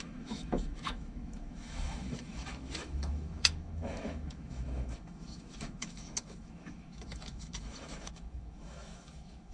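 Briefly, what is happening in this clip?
Hands handling plastic corrugated wiring loom and harness connectors in a truck's engine bay.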